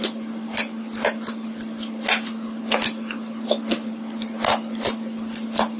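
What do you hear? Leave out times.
Clear slime being squeezed and poked by hand as pigment powder is kneaded in.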